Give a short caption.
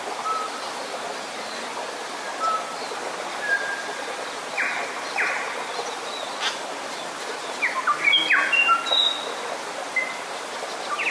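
Birdsong.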